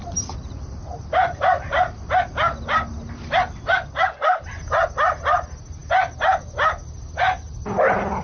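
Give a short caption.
Dog barking: a fast run of short, sharp barks.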